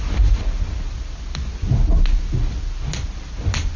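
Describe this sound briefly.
A person's knuckles and other joints cracking.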